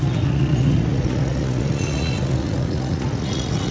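Steady rumble of road traffic passing close by.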